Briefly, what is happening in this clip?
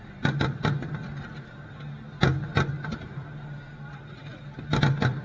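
Aerial firework shells bursting in a display.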